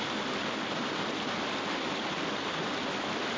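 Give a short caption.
Small waterfall spilling over rocks into a shallow stream pool: a steady, even rush and splash of falling water.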